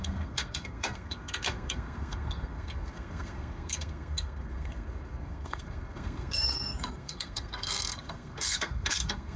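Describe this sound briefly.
Hand-tool work on a motorcycle exhaust heat protector: a 4 mm hex-bit ratchet turning the shield's screws, giving scattered small metallic clicks and taps.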